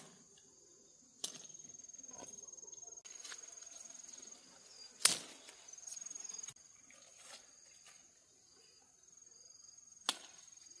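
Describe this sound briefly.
Outdoor ambience: a steady high-pitched insect drone, broken by scattered sharp knocks and clicks, two of them much louder than the rest.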